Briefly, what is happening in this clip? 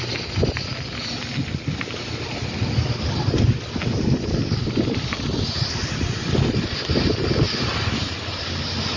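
Wind buffeting the microphone over the low rumble of a moving vehicle.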